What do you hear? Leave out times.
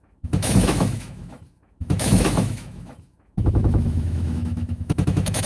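Cheap wheeled chair rattling as it is rolled: a loud, rapid clatter in three short bursts.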